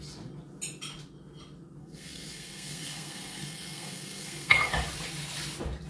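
A steady hiss that starts about one and a half seconds in and cuts off sharply about four seconds later, with a sharp knock near its end. A couple of light clicks come before it.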